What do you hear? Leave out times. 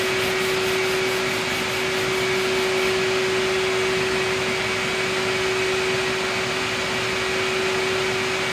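Hand-sanding the lacquered finish of a guitar neck with sandpaper, in steady back-and-forth strokes.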